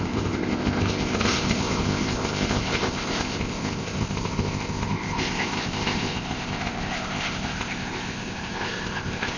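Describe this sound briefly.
A small engine-driven construction machine running steadily and loudly, the site's machinery working again after a repair.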